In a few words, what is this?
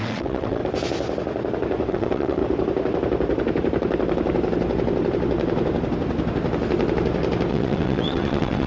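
helicopter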